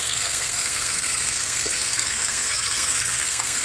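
Bream frying in hot oil in a frying pan on a propane camping stove: a steady sizzle with a few faint crackles.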